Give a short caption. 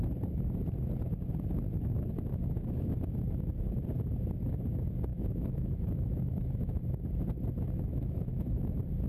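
Indian motorcycle's V-twin engine running steadily at highway cruising speed, mixed with wind rushing over the microphone.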